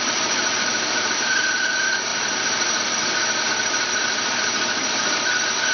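Metal lathe running with its chuck spinning while a cutting tool turns a small pin, a steady machine hum with a high tone that comes and goes from the cut.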